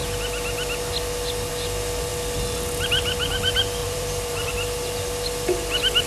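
Blacksmith lapwings alarm-calling in four quick runs of short, sharp, repeated notes, upset by a slender mongoose.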